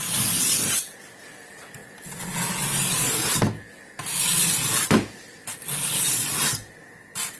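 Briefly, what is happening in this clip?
Steel kitchen knife blade rubbing across a perforated diamond sharpening plate.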